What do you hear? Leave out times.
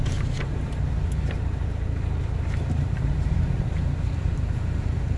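Truck engine idling, a steady low rumble heard from inside the cab.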